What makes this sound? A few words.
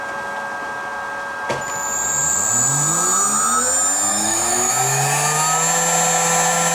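spindle motor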